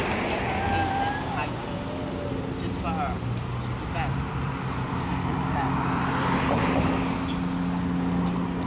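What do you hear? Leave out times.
City street traffic: cars passing on the road.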